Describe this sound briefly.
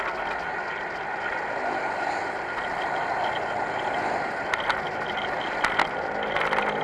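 Motorcycle engine running while riding, with road and wind noise and scattered sharp rattles and knocks.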